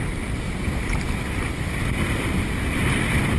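Low, steady rumble of wind and choppy water against a camera held at the water's surface, with one faint knock a little past halfway.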